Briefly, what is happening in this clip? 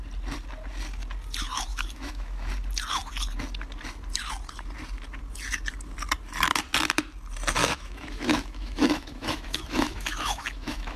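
Close-miked biting and chewing of carbonated ice.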